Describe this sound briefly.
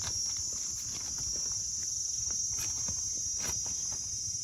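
Forest insects keeping up a steady, high-pitched drone.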